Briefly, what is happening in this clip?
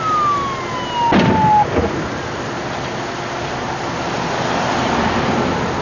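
A fire engine's siren wails.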